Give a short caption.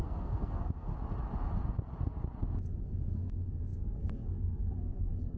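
Road and tyre noise inside the cabin of an electric Tesla Model 3 cruising at motorway speed: a steady low rumble with no engine note.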